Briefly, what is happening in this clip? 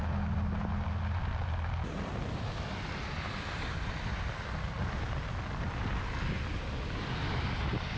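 Heavy rain and fast-running floodwater, a steady rushing hiss.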